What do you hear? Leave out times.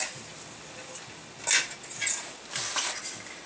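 Anodized aluminium nesting cook pot and lid being handled and set down: a few light metal clinks.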